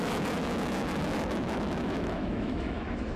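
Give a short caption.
F-16C fighter jet's single engine running in afterburner, a loud crackling roar.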